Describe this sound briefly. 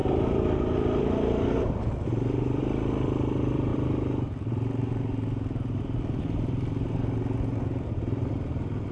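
ATV engine running under throttle as the quad is ridden, its note dipping briefly several times.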